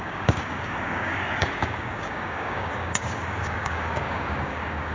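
A football being kicked and striking a stone wall and paving: four sharp knocks, the loudest about three seconds in, over the steady noise of street traffic.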